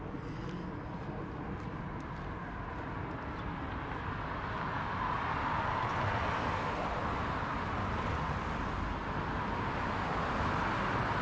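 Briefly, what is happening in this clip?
City street traffic.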